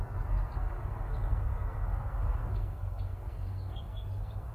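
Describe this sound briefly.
Outdoor ambience of birds calling now and then.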